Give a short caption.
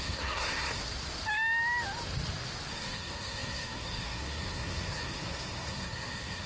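Several domestic cats meowing for food.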